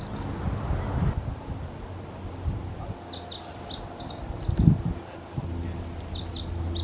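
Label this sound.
lazuli bunting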